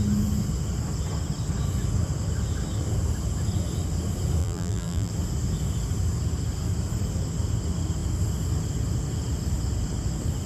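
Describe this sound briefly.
Evening chorus of crickets trilling steadily over a constant low rumble.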